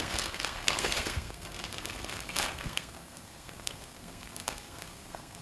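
Plastic packaging crinkling as a bagged T-shirt is handled, busiest in the first three seconds, then only a few faint ticks.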